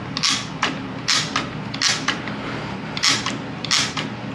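Newly installed Kuryakyn Trigger clutch lever on a Harley-Davidson Electra Glide being pulled and released by hand, giving about eight sharp metal clicks, several in quick pairs. It is being checked that the lever moves freely on its pivot pin.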